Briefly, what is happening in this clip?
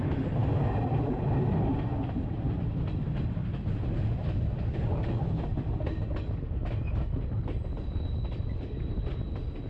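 Sri Lanka Railways passenger train running along the track, a continuous rumble with its wheels clicking over the rail joints.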